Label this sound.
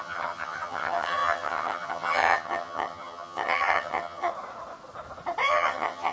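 chicken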